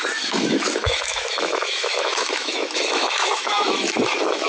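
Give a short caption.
A basketball bouncing hard on brick paving as it is dribbled, with irregular knocks and the scuff of sneaker steps, and voices in the background.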